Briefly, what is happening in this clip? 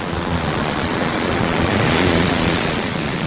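Ocean surf breaking and washing on a sandy beach, with wind on the microphone.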